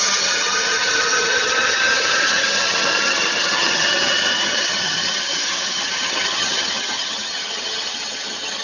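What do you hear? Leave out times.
Locomotive-hauled passenger train rolling slowly along the station track, its wheels squealing in long, drawn-out tones that glide slowly up and down in pitch over a steady rumble of the coaches.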